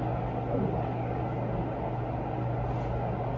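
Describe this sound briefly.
Steady low hum over faint background hiss.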